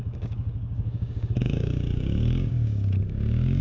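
A vehicle engine runs close by with a low, fast pulse. About one and a half seconds in it gets louder, and its pitch rises and falls as it is revved.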